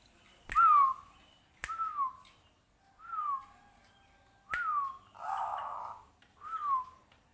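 A person gives five short, falling whistled notes, three of them starting right on a sharp snap or click. A brief hiss falls between the fourth and fifth notes.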